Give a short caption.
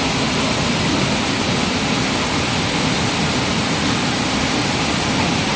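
Waterfall rushing steadily: an even wash of water noise that doesn't let up.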